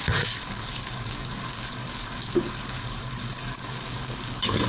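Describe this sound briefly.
Raw rice grains frying in hot fat in a nonstick pan, sizzling steadily while a wooden spoon stirs and scrapes them around.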